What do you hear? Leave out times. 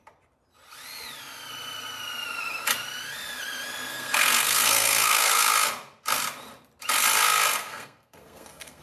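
Cordless drill driving screws into a steel garage door panel.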